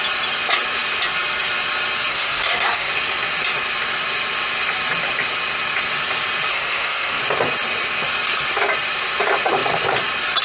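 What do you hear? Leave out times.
Scattered knocks, clicks and scrapes of hand work on a bathtub surround over a steady background hum.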